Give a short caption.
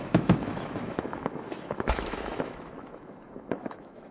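Fireworks display.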